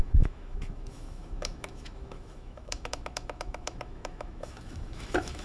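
Two heavy handling knocks right at the start, then a quick run of sharp clicks, about seven or eight a second, from about two and a half seconds in, as a portable cordless tyre inflator is handled and set. Its pump motor is not running.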